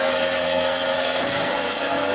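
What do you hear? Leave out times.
A large articulated four-wheel-drive tractor's engine running steadily under load as its tyres churn in heaped loose soil, with a steady whine held over the engine drone.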